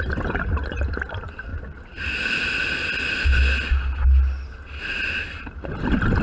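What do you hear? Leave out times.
Underwater scuba breathing through a regulator.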